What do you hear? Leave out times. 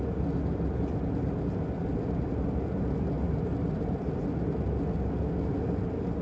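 Airbus A319 cabin noise in flight: a steady low rumble of jet engines and airflow over the fuselage.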